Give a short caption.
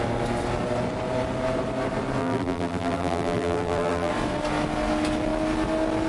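In-cabin sound of a Pro3 race car's BMW E30 2.5-litre straight-six running hard.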